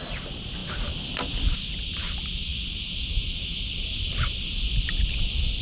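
Steady high chirring of insects, with a single sharp click a little under one and a half seconds in. A low rumble of wind and handling noise runs underneath.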